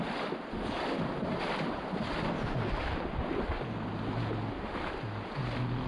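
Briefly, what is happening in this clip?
Small Baltic Sea waves washing in the shallows, with wind gusting on the microphone.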